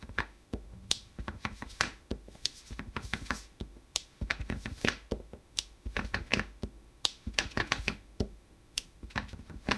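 Clear acrylic stamp block dabbed again and again on a VersaMark ink pad and pressed onto cardstock to stamp snowflakes: a quick, irregular run of sharp taps and clicks.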